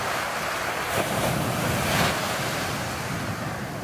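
Sea waves washing, with wind buffeting the microphone: a steady rush that swells once around the middle.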